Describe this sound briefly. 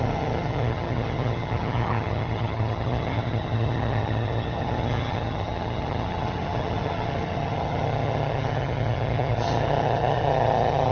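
Motorcycle engine running steadily at cruising speed, heard from on board.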